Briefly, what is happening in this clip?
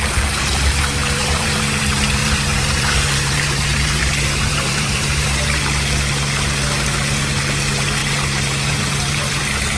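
Garden fountain splashing: jets of water falling steadily into a stone-walled pool, with a steady low hum underneath.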